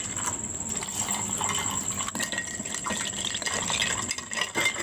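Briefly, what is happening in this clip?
Ice cubes clinking as they are scooped and dropped into glass mugs.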